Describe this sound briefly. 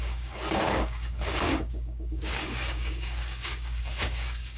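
Paper towel being handled.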